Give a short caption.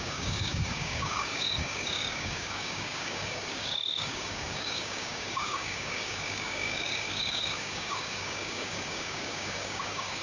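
Frogs calling.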